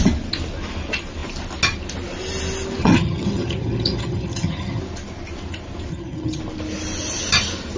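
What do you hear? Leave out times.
A metal serving spoon knocking against a glass serving bowl and plates, four sharp clinks.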